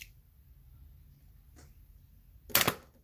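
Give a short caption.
Two brief vocal sounds from a girl.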